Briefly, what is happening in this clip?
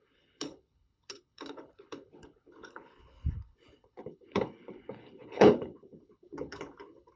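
Allen key working the cover screws of a Riello oil burner's fuel pump, with scattered small metal clicks and scrapes as the cover is loosened and lifted off to reach the strainer.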